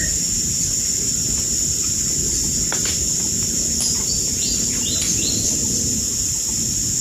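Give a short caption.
Jungle insect chorus: a steady, high-pitched drone.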